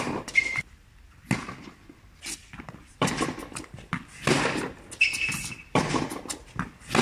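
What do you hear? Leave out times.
Tennis rally.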